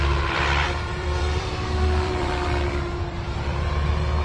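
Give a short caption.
SAB Kraken 580 electric RC helicopter flying at high head speed. Its rotor and motor give a steady whine with blade whoosh that rises and falls in pitch as it passes back and forth, with bursts of low rumble.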